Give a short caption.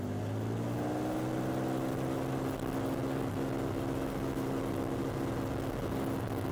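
Light propeller aircraft's engine and propeller, heard from inside the cockpit.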